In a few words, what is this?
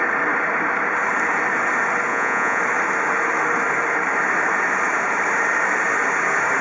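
traffic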